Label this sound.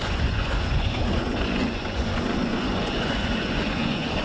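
mountain bike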